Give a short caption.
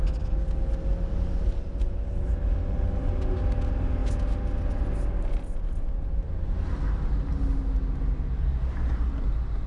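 Car driving, heard from inside the cabin: a steady low rumble of engine and road noise.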